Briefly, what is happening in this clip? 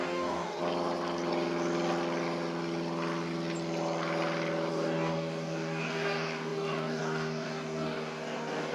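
Propeller-driven aircraft flying over.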